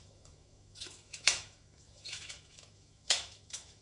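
Small kitchen knife cutting through the tough outer leaves of an old, hard raw artichoke: three sharp, crisp snaps about a second and a half apart, with softer cracks and rustling between.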